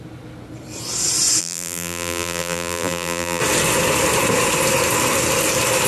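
Kitchen faucet turned on about half a second in, water running steadily into a stainless steel sink full of soap suds, with two brief knocks in the middle.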